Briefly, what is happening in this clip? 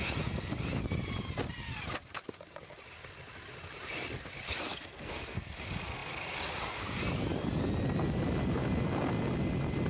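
Team Associated RC8.2e 1/8-scale electric buggy on a 4S battery, its motor whining up and down in pitch with the throttle, with a dense rush of tyre and wind noise during the longer fast stretches, heard close up from on board the buggy.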